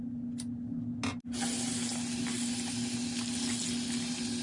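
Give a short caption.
Bathroom sink tap running, its water splashing over a doll's hair being rinsed in the basin.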